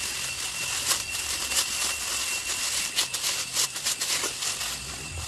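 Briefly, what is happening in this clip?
Thin plastic food-prep gloves crinkling and rustling in quick, irregular crackles as gloved hands press and shape sticky rice dough into cakes.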